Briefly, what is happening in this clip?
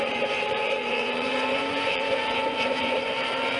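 Inline-four motorcycle engines running at highway speed: the riding Yamaha FZ8 and a straight-piped Yamaha R6 just ahead.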